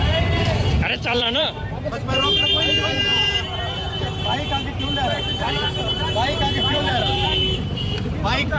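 Several people talking and calling out over a steady low rumble. A steady high-pitched tone is held for about five seconds, starting about two seconds in.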